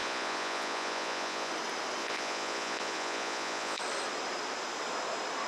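Distant rail-yard ambience: a steady high hiss broken by a few short, sharp knocks, two close together about two seconds in and the loudest a single sharp knock about three and a half seconds in.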